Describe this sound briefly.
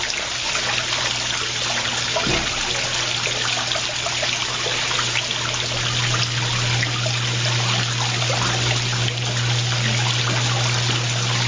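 Water steadily splashing and trickling into a koi pond.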